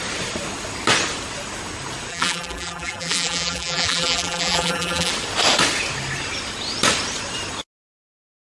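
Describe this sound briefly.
Machete chopping into mango tree branches: about seven sharp, separate blade strikes at an irregular pace, two of them in quick succession.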